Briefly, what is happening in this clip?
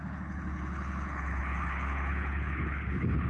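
Liebherr 912 crawler excavator's diesel engine running steadily while the machine works its hydraulics, swinging the upper structure and moving the boom and bucket. Its note rises under load at times, with a few metallic clanks.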